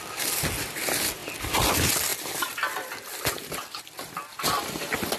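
Footsteps and fern fronds and undergrowth brushing against a walker pushing through on a steep trail: irregular swishes and rustles, with a louder rustle about two seconds in and a sharp snap a little later.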